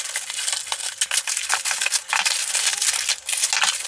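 Plastic-wrapped accessory boxes being handled: irregular crinkling of the wrapping with light taps as the boxes are set down on a wooden table, a couple of louder clicks about two and a half and nearly four seconds in.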